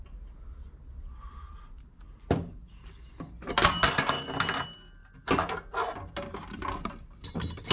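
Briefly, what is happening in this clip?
Socket ratchet wrench clicking in quick runs as it works the arbor bolt of a Yato YT-82181 cut-off saw's abrasive disc, with single metal knocks and clatter as the disc and its flange are handled.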